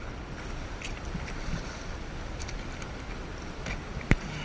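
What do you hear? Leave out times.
Choppy water splashing and sloshing around a sit-on-top kayak as it is paddled, with small ticks of spray and paddle splashes.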